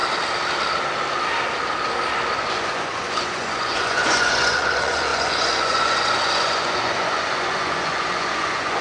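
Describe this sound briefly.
Heavy machinery running steadily: a wheel loader's diesel engine working, with a continuous wavering whine over a low rumble.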